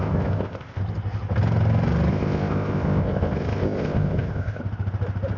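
ATV engine running under load and revving up and down while climbing a rocky trail, easing off briefly about half a second in before the throttle comes back on.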